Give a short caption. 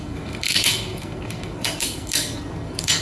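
Crab shells and claws cracking and snapping as they are broken open with a metal crab cracker and pulled apart by hand.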